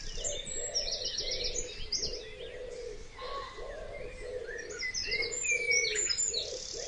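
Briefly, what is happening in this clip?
Birds chirping.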